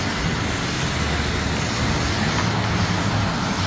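Road traffic passing: a steady rumble of car engines and tyres.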